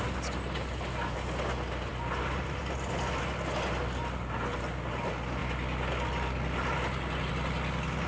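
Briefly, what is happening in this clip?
Freight train of open wagons rolling past with a steady rumble.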